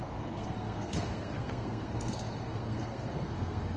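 Outdoor city background at night: a steady low hum over a wash of hiss, with one sharp click about a second in and a few faint ticks a little later.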